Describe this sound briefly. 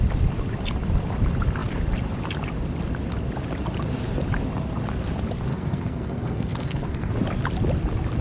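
Strong wind rumbling on the microphone in uneven low gusts, with scattered small clicks and taps throughout.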